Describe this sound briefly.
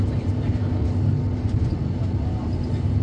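Scania K230UB city bus's nine-litre five-cylinder diesel running as the bus drives, its engine note shifting up and down in pitch a few times.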